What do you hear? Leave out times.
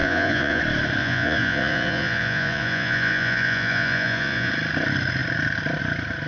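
Honda CRF230F dirt bike's air-cooled single-cylinder four-stroke engine running while riding a rough dirt trail, with knocks and rattles from the bike over the bumps.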